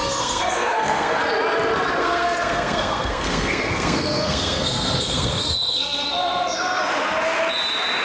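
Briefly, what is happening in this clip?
Live game sound in a basketball gym: a ball bouncing on a hardwood court, with players' and spectators' voices echoing in the hall.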